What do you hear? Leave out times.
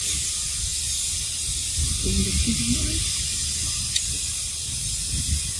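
Outdoor ambience: a steady high hiss over an uneven low rumble like wind on the microphone.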